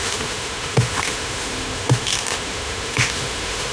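A knife chopping into a felled coconut palm trunk: three chops about a second apart.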